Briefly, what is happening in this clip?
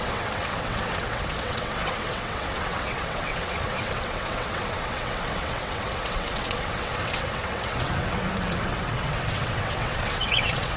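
A homemade mini water pump, a small toy DC motor driving a syringe-barrel pump, running steadily while its thin jet of water sprays out of the hose with a steady hiss.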